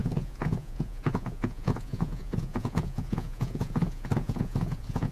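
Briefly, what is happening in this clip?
Footsteps of several people walking away together.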